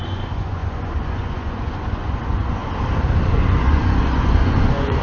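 Street traffic: engines and tyres running steadily, with a vehicle growing louder about three seconds in as it comes close.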